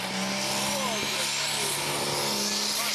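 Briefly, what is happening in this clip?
Diesel engine of a pulling tractor running hard under heavy load as it drags a weight sled.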